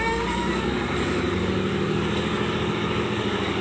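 Diesel engine of a 12-wheel cargo truck loaded with logs, running under load as the truck pulls slowly forward over a dirt track.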